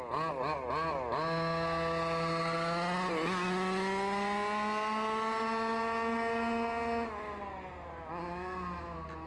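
Small two-stroke gas engine of a 1/5-scale Redcat MT RC monster truck, revved up and down a few times, then held at high revs for about six seconds with the pitch slowly climbing. Near the end the throttle eases off and the revs drop and waver lower.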